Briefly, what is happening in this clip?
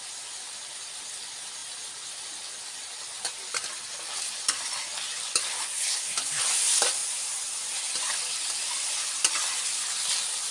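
Chicken pieces sizzling in a wok, a steady high hiss.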